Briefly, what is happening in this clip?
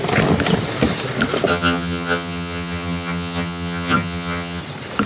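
Stitching chisel (pricking iron) in a hand press punching stitching holes through a leather strap into a foam pad: clusters of sharp clicks and knocks from the press strokes, with rustling as the strap is shifted between them.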